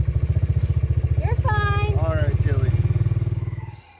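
A small engine running steadily nearby, an even low rapid pulse that stops abruptly near the end. A short voice-like call sounds about halfway through.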